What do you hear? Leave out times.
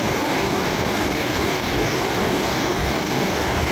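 Water of a rushing spring flowing steadily.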